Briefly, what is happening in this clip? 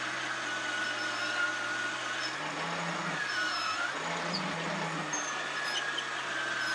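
Small electric motor of a Kenner Betty Crocker toy juicer-blender spinning its plastic reamer, its hum sagging in pitch and recovering again and again as an orange half is pressed down on it. Over it come wavering squeaks from the pressing, which the owner calls squeaky sounds.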